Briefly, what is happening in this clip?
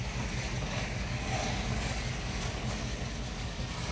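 Freight train led by an FGC locomotive rolling past: a low engine rumble with rolling wheel and wagon noise.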